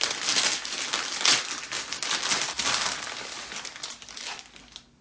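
Kraft paper shipping mailer and a small plastic bag crinkling and rustling in a series of rough strokes as they are handled and the bag is pulled out of the mailer. The rustling fades out near the end.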